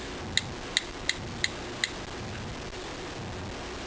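iPhone on-screen keyboard clicking as letters are typed: five short ticks, about three a second, through the first two seconds, then only a faint steady hiss.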